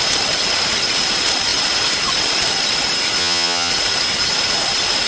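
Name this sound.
hiss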